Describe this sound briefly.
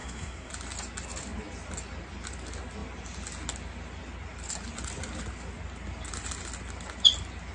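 Two cockatiels squabbling: a run of light clicks and taps from beaks clacking and feet scuffling on a wooden board.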